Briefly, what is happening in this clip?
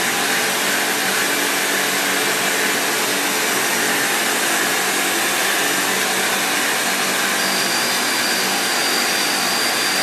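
Steady whir of semiconductor fab machinery and air handling: an even hiss over a low hum of several steady tones.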